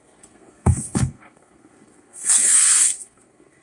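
Wooden model boxcar parts being handled: two dull knocks about a second in, then a short hissing scrape a little past halfway, and a fainter one near the end.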